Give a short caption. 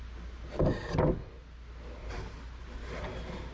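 Freshly sawn lumber boards being handled and stacked, with irregular wooden knocks, clatters and scrapes.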